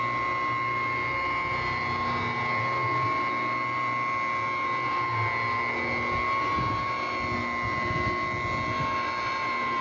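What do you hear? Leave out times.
DeWalt electric polisher running continuously with a steady high motor whine as its foam cutting pad buffs liquid cutting compound into a car's paint.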